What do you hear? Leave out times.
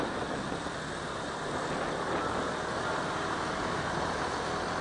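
Yamaha motorcycle running at a steady road speed: a low engine hum under a rush of road and wind noise.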